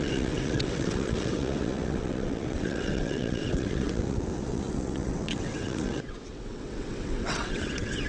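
Heavy wind noise on the microphone over breaking surf, with a spinning reel being cranked in several spells, its gears giving a faint whine, as a hooked fish is reeled in.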